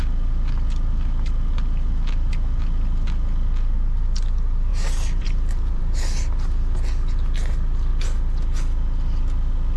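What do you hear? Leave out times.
Steady low rumble of a vehicle engine, with scattered short crunches and clicks of someone biting and chewing crisp-skinned fried chicken.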